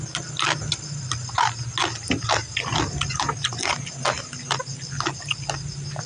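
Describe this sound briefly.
Close-miked chewing of raw pea eggplants (takokak).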